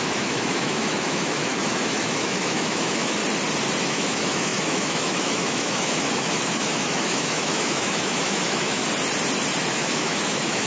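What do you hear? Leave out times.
The Ganga (here the Bhagirathi) rushing in a turbulent, foaming torrent.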